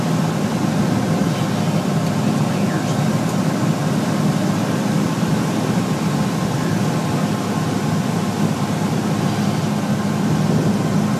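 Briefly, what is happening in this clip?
Cessna 182's six-cylinder piston engine and propeller running steadily on landing approach, heard inside the cockpit with rushing air noise.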